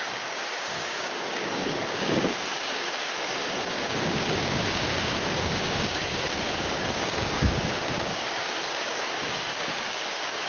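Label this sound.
rain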